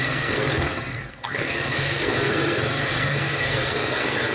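Proctor Silex electric hand mixer running, its beaters whirring through batter in a stainless steel bowl. The motor sound sags about a second in and comes straight back.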